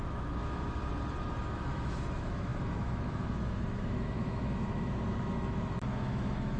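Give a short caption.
A vehicle engine running steadily with a low hum.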